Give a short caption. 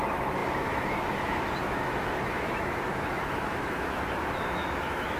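Steady drone of a loaded inland container ship's diesel engine passing on the river.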